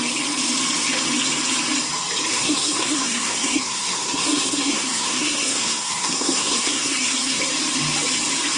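Tap water running steadily into a bathroom sink while hands scoop and splash it onto a face.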